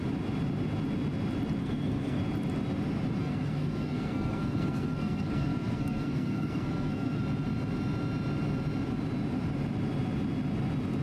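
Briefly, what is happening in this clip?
Steady cabin noise inside a Boeing 767-300 airliner on final approach: a low, even rumble of airflow and jet engines, with faint high whining engine tones that drift slightly in pitch.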